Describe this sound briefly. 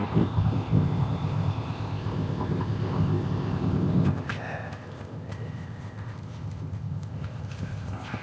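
A drain jetter's engine runs steadily while high-pressure water hisses from the jetting hose working down a blocked interceptor drain, with a few sharp knocks from the hose.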